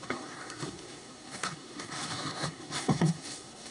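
Light handling noise: a few soft clicks and knocks, the loudest cluster about three seconds in, with faint rustling between them.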